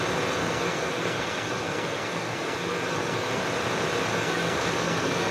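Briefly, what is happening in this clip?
Small brass paraffin-style blowlamp burning with a steady hissing rush as it heats the glow tube for hot-tube ignition.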